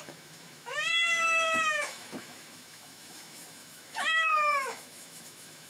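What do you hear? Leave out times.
Domestic cat meowing while being bathed in a tub of water.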